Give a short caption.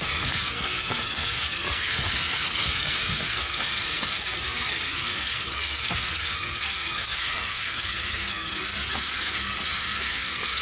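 Small electric gear motor of a toy walking robot running steadily, with a high whirr and fast ticking from its plastic gears and legs as it walks.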